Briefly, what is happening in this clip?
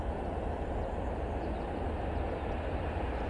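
Boeing 777F freighter's GE90 jet engines: a steady deep rumble that slowly grows a little louder as the aircraft rolls along the runway.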